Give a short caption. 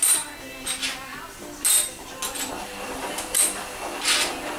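Brass bases of spent 12-gauge shotshells clinking as they are set down one by one on a stone worktop: a string of sharp metallic clicks at irregular intervals.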